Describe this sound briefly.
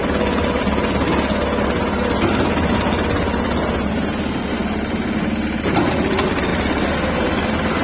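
A 5.5 hp two-wheel tractor's engine running steadily under way as it pulls its trailer over a rough dirt track.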